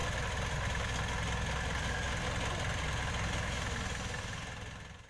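Daihatsu Taft F50 4x4's engine running at low, steady revs as the jeep crawls up a slope off-road. It fades from about four seconds in and cuts off abruptly just before the end.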